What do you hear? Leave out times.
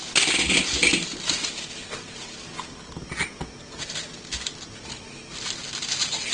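Salt shaker shaken hard in bursts.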